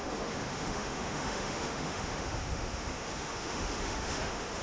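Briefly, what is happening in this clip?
Whitewater rapid rushing around the raft, a dense steady roar of water, with wind buffeting the microphone.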